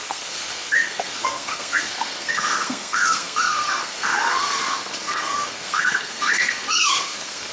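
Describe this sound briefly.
Three-week-old standard schnauzer puppies whimpering and yipping in a string of short, high calls that come thicker as it goes on.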